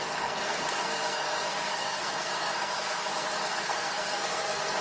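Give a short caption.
Semi-crawler tractor's diesel engine running steadily while driving a Kobashi levee coater along a paddy levee, heard close to the machine.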